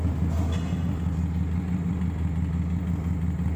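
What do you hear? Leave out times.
Yamaha R15 V2's single-cylinder four-stroke engine idling steadily through an aftermarket stainless-steel racing exhaust.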